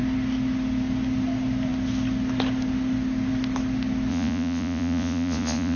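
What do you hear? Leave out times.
A steady hum on one low pitch, with a few short clicks scattered through it.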